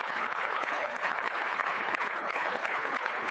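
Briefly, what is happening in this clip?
Concert hall audience applauding steadily, a dense, even clapping from many hands.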